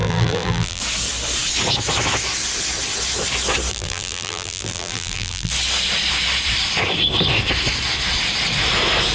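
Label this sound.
air blow gun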